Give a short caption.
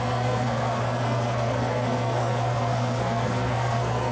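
A steady fan hum in a kitchen.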